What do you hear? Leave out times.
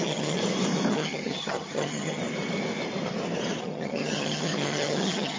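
Radio-controlled monster trucks racing on a dirt track: their motors whine, the pitch rising and falling as they speed up and slow down, with a few sharp knocks.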